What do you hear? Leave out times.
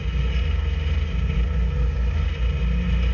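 A boat's engine running steadily under way, a loud, constant low rumble with a steady hum above it.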